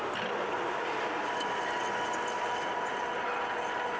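Metal lathe engaged with a knock about half a second in, then its spindle and gear train running with a steady whine while a threading tool cuts a 14-threads-per-inch pipe thread on a stainless steel tube, with light ticking over it.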